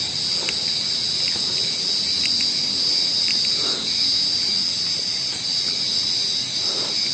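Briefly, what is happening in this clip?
A night-time chorus of crickets, one steady high-pitched trill that never lets up, with a few faint rustling footsteps on dry leaf litter now and then.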